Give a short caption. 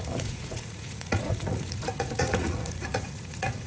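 Egg omelette with onion and tomato sizzling in a frying pan.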